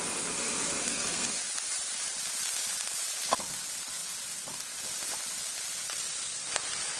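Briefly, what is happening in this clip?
Choy sum, chopped garlic and dried shrimp sizzling as they are stir-fried in a nonstick pan.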